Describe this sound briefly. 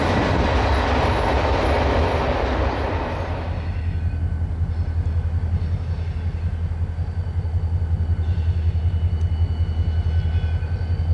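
Train rolling past with loud wheel-and-rail noise.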